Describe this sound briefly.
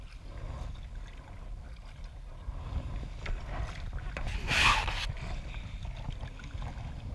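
Paddleboarding heard from a camera mounted on the board: a low wind rumble on the microphone, with water lapping and paddle strokes as the board moves.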